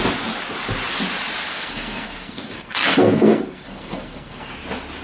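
Plastic wrapping and a cardboard box rustling and scraping as a keyboard is lifted out and handled, with a louder burst of rustling about three seconds in.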